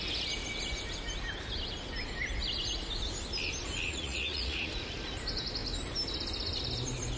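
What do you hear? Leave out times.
Forest ambience.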